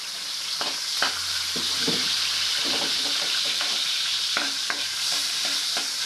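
Chopped ginger sizzling in hot cooking oil in a pan, with a metal spatula scraping and tapping against the pan as it is stirred.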